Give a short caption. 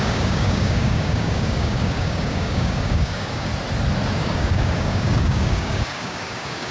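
Ocean surf breaking and washing up the beach, a steady rush of white water.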